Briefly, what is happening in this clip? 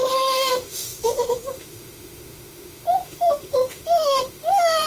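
A puppy whining.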